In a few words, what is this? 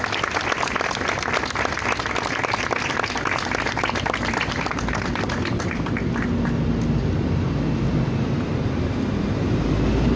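crowd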